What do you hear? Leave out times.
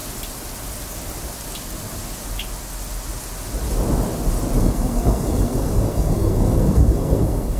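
Heavy rain falling steadily with thunder rumbling in several long, rolling swells.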